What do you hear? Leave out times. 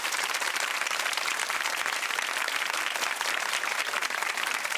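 Studio audience applauding, a dense and steady clapping.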